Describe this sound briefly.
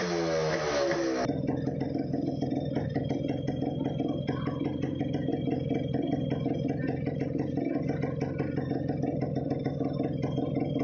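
Kawasaki HD3 125's single-cylinder two-stroke engine running on its first start after an overhaul.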